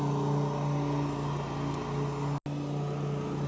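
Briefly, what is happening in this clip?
Handheld electric heat gun running steadily: a constant motor hum with airy fan noise as it heats the adhesive behind a fork reflector.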